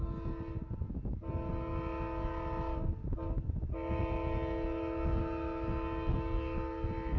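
Approaching train's horn sounding a chord of several steady tones in three blasts: a short one, then two long ones, the last held about four seconds.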